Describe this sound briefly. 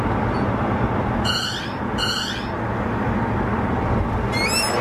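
A car on the move, giving a loud, steady rumbling noise of engine and road.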